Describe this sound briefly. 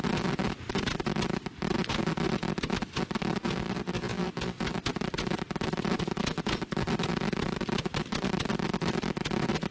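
Fireworks finale fired from ground mortar racks at close range: a dense, unbroken barrage of shell launches and bangs, so rapid that the shots run together into one continuous din.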